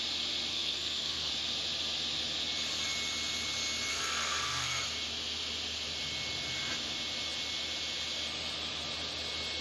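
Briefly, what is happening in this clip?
SCM L'Invincibile SI15F table saw running steadily, its circular blade cutting chipboard panels fed along the rip fence.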